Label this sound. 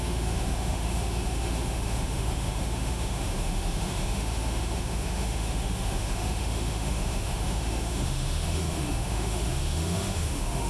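boat engine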